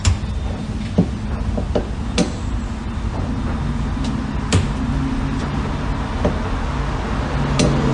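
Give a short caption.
Scattered light clicks and taps of small hand tools and metal parts as a chainsaw carburetor is unscrewed and taken apart.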